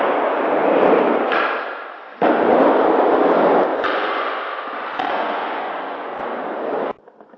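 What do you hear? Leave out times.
Skateboard wheels rolling on a wooden mini ramp: a loud rolling roar that swells and fades with each pass across the ramp, broken by sharp clacks and knocks of the board and trucks hitting the ramp.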